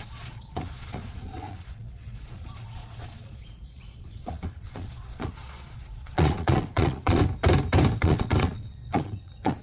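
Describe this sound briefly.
Kitchen knife chopping taro stalks on a wooden cutting board.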